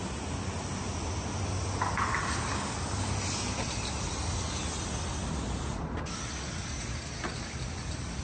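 Aerosol spray-paint can hissing in a steady spray, with a short cluster of sharp clicks about one and a half seconds in.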